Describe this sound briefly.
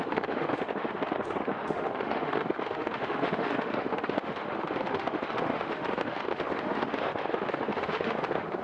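Arno Silence Force 40 cm electric desk fan running: a steady rush of moving air.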